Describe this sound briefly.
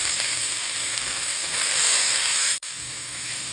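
Grated beetroot sizzling as it drops into hot ghee in a wok.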